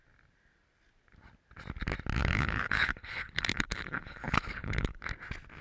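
Rubbing, rustling and knocking on a handheld action camera, starting about one and a half seconds in after a quiet start.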